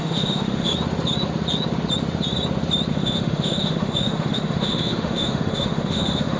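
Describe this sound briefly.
Concrete mixer truck's diesel engine running steadily with a low hum while the drum turns to discharge concrete.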